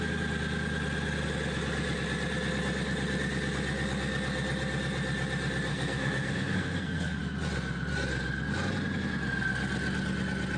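Car engine idling steadily, a rapid even pulse in its low note, with a steady high whine over it.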